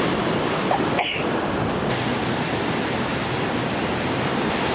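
Large ocean waves breaking against an ocean pool's concrete wall and washing over it: a steady, dense rush of surf.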